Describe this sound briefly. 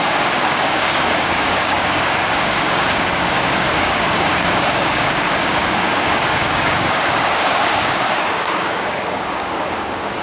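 Water gushing through a canal lock gate.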